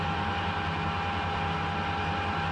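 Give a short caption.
Harrison metalworking lathe running steadily under power, its spindle and gearbox giving a constant hum with several held tones.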